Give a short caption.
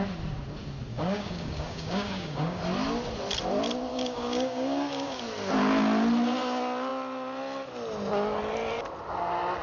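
Rally cars driven hard on a gravel stage, one after another: engines revving high and dropping back repeatedly with gear changes.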